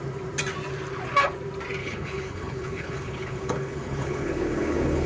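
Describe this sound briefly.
Battered chicken frying in hot oil in a large aluminium wok, a steady sizzle as the oil foams.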